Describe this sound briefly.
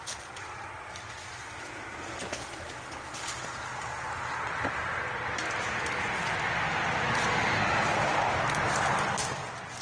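Footsteps crunching and rustling through dry leaf litter and brush, swelling and fading as the walker moves.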